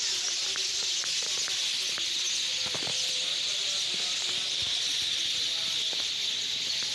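A huge flock of mynas calling all at once, their massed chatter blending into a dense, steady hiss, with short sharper single calls scattered through it.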